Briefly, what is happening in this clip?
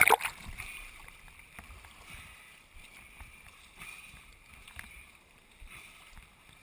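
Sea water splashing and sloshing around a waterproof action camera held at the waterline, dipping in and out of the waves.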